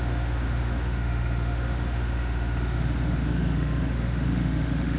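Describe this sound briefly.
Diesel engine of a Bomag single-drum road roller running steadily close by, a deep, even machine hum.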